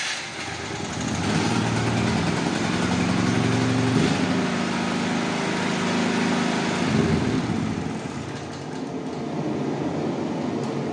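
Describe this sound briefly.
Cold start of an Einhell BT-PG 5500/1 generator's single-cylinder four-stroke engine on its electric starter: the starter whines, the engine catches and runs steadily.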